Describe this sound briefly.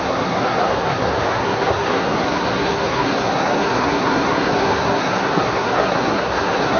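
Small mountain stream rushing steadily over boulders in little cascades, loud and close.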